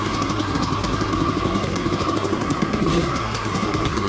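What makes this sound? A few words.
dirt bike engine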